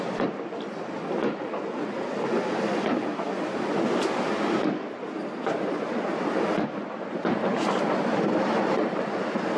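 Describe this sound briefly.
Distant aerial fireworks going off.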